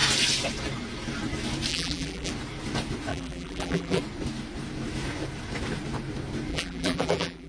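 Wet clothing being scrubbed, squeezed and moved by hand on a concrete washboard sink, with soft water sounds and occasional clicks and slaps.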